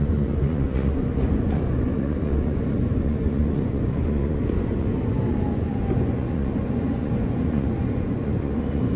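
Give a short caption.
New York City subway train running and slowing into a station, heard from inside the car: a steady rumble of wheels on rails.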